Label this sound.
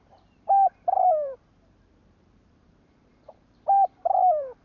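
dove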